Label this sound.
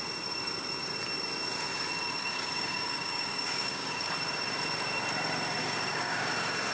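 traffic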